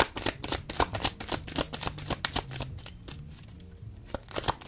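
A deck of tarot cards being shuffled by hand: a quick run of card clicks that thins out after about three seconds, with a few more clicks near the end.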